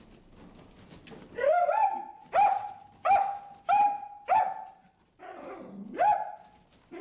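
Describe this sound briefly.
A dog barking at goldfish in a pond.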